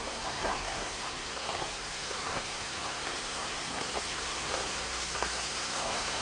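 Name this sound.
waterfall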